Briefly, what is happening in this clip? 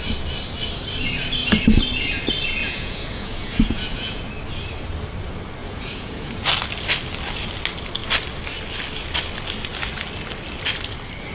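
Steady insect chorus, a continuous high-pitched drone.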